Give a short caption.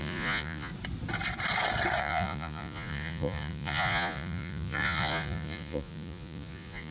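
A metal spoon scraping and clinking against a stainless steel bowl as cooked shellfish in their shells are scooped out and rattle onto a plate.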